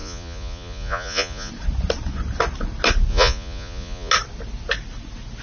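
Light, irregular clicks and taps from a power bank's case being handled and turned over in the hands, loudest about three seconds in.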